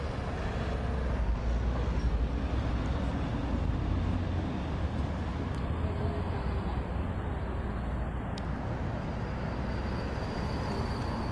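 Steady city street traffic noise, a continuous rumble of passing cars and other vehicles.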